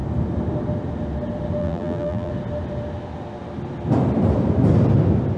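Deep, steady rumbling, with a faint steady hum through the first half and a cluster of three heavy thuds about three and a half to four and a half seconds in.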